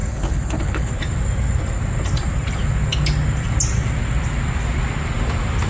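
A few light metallic clicks and taps from a hand wrench working the hood hinge bolts of a 1964 Oldsmobile Jetstar, the sharpest a little past halfway. Underneath is a steady high drone of crickets and a low rumble.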